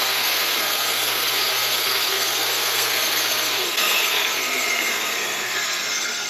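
Table saw running as a plywood disc is turned against the blade, its edge being trimmed round. About four seconds in the saw is switched off and the blade winds down with a falling whine, fading away.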